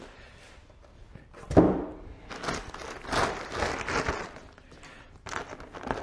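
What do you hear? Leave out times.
Plastic bag and waxed paper crinkling and rustling in irregular bursts as a new machine vise is unwrapped by hand.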